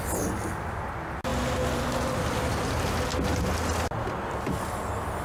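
Motor vehicle noise: a steady low hum under a broad noisy background, which changes abruptly twice, with a few faint clicks.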